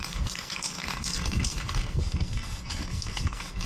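Aerosol spray-paint can hissing in many quick, irregular short bursts as paint is misted over a paper stencil, with a low rumble of handling underneath.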